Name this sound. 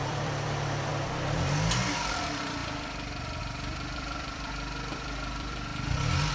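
van engine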